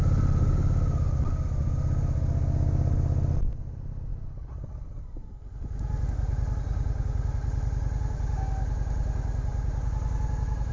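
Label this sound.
motorcycle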